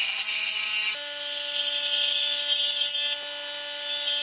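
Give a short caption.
Axminster variable-speed wood lathe starting up and running with a steady motor whine that steps up in pitch several times, while a gouge cuts into the spinning spalted wood blank with a hissing scrape.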